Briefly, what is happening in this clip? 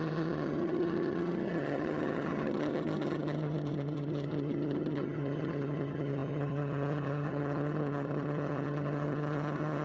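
Mitjet race car engine heard from inside the cockpit at speed on track, its note climbing through the gears with drops at each shift and falling away when slowing for corners, over a steady rush of wind and road noise. The sound comes in just after the opening.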